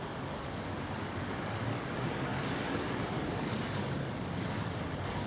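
Steady rumbling background noise with an even hiss, and a few faint, short high tones.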